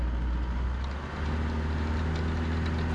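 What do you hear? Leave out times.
A four-wheel drive's engine running at low revs as it crawls down a steep dirt track, heard from inside the cab as a steady low drone with tyre and body noise over the gravel. The drone dips briefly a few times.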